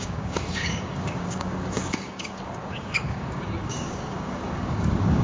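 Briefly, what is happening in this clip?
Tennis rally.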